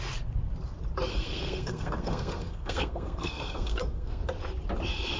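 Hand tools being handled: scattered light metal clicks and rattles with a few short scraping sounds.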